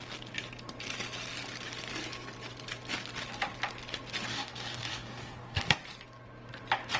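Plastic slow-cooker liner crinkling as a glass lid is set down on the crock pot, then a series of sharp clicks and clunks as the lid is seated and its locking clips are snapped onto the handles. The loudest knock comes about two thirds of the way through.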